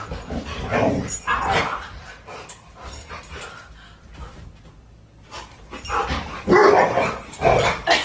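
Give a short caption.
A dog barking in short bursts, in two spells.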